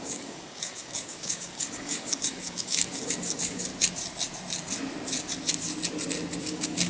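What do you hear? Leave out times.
Long fingernails scratching through hair on a flaky, dandruff-covered scalp.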